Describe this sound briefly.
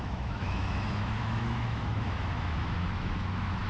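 Wind buffeting the microphone with a deep, unsteady rumble, over road traffic with cars passing.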